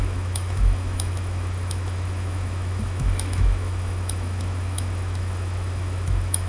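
Computer mouse button clicking repeatedly, about two sharp clicks a second at uneven intervals, over a steady low hum.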